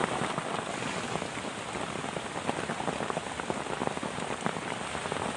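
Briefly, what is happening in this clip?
Heavy rain falling steadily on a plastic tarp shelter, a dense, even patter of drops with no let-up.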